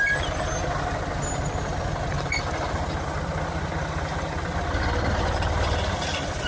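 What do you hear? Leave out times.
Tractor's diesel engine running steadily as it drives a mounted boom sprayer slowly through a crop field.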